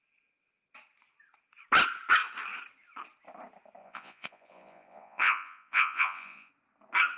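Yorkshire terrier barking in a string of sharp barks, about seven in all, starting about one and a half seconds in, with growling between them.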